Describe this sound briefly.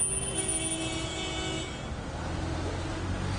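Street traffic running steadily.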